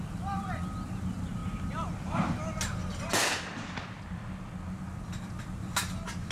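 A staged battlefield explosion, a pyrotechnic charge going off about three seconds in, with a smaller bang just before it. After it come several scattered sharp cracks of blank gunfire, all over a steady low engine hum from the idling vehicles.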